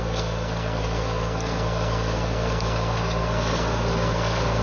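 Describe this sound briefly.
Diesel engine of a John Deere tractor running steadily under load while pulling a Clemens Bison ripper through vineyard soil.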